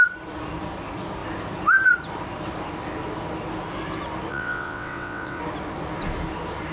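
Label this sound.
bird calls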